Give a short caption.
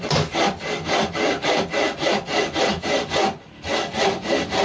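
Bow saw cutting through a thick piece of timber in quick, even back-and-forth strokes.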